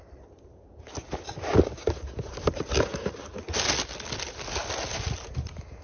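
Cardboard shoebox being handled and opened, with a series of short soft knocks, then tissue paper crinkling loudly about three and a half seconds in as it is pulled back from the shoe, rustling on more softly for a couple of seconds.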